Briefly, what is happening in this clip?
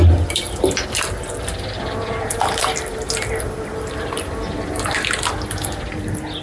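Soup being ladled from a cast-iron cauldron into a clay bowl: broth splashing and dripping from a metal ladle, with a few sharp clicks.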